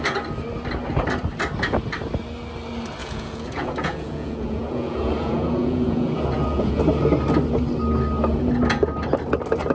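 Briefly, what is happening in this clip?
30-tonne excavator's diesel engine and hydraulics working steadily while its hydraulic grab pushes into a pile of pine branches, with repeated cracking and snapping of wood.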